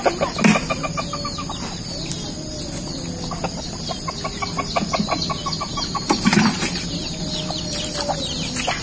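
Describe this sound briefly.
Chickens clucking, with scattered clicks and knocks.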